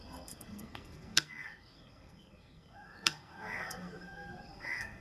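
Two sharp knife strikes on a plastic cutting board, about two seconds apart, as button mushrooms are cut into pieces, with chickens clucking faintly in the background.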